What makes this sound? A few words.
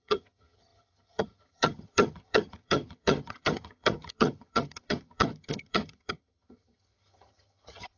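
machete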